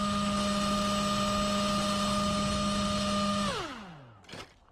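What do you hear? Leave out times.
Brushless motor spinning the Sno-Speeder's 6-inch three-bladed propeller in its cowl, a steady loud whine as the throttle holds.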